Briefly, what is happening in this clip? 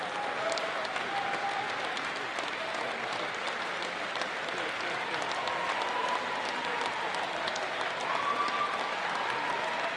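Sustained audience applause in a hall, steady throughout, with indistinct voices under it.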